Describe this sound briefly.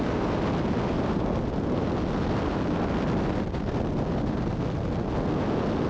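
Freefall wind rushing over the camera microphone: a loud, steady roar of air.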